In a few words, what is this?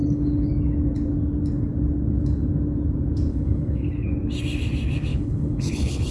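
outdoor ambience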